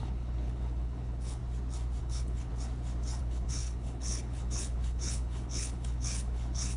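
Scissors chewing through a thick braid of long hair: a run of short crunchy snips, about two or three a second, starting about one and a half seconds in and growing louder, over a steady low hum.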